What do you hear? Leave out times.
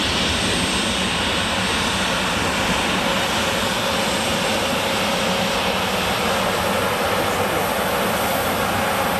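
Airliner's engines running loud and steady: a broad rush of engine noise with a thin whining tone over it.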